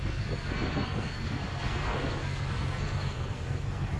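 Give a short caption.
Towboat's engine running steadily at low speed while towing a disabled boat on a line, a constant low drone, with some wind rumble on the microphone.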